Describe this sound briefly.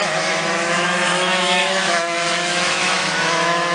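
Several 125cc underbone racing motorcycles at full throttle, overlapping engine notes rising and falling in pitch as they accelerate, shift and pass through corners.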